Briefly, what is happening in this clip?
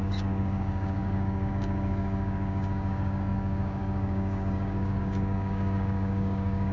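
Fishing boat's engine running steadily with a deep, even drone, with faint scattered clicks from the net and floats being hauled and handled.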